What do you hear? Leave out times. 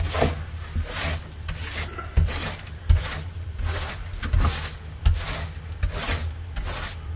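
A few knocks.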